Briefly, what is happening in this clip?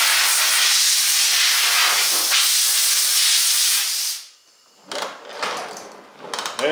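Cordless reciprocating saw cutting through a metal side plate: a short burst.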